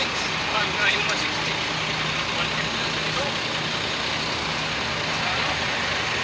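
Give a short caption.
Steady low hum of an idling bus engine, running on without change.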